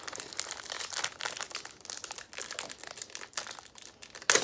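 Plastic wrappers of baseball card packs crinkling and tearing as they are opened by hand, with a louder burst near the end.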